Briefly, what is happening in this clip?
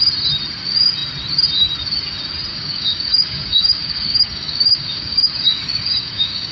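Night crickets chirping in a rapid, even, continuous rhythm.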